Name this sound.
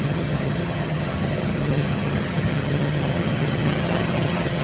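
freight train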